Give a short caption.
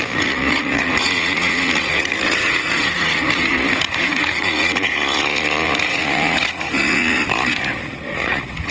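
Motocross bike engine heard from a camera on the bike, revving up and down with the throttle and gear changes while racing, with wind and dirt noise on the microphone. A sharp thump comes late on.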